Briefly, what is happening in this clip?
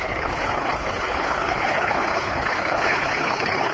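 English Electric Class 37 diesel locomotives, a pair, running under power at the head of a heavy container train.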